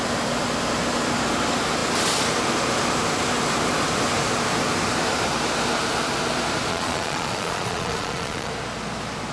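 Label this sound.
rushing noise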